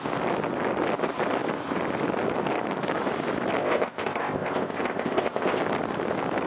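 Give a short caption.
Wind buffeting the microphone on the deck of a moving passenger ferry, over the rush of water along the hull.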